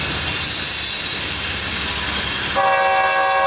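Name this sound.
freight train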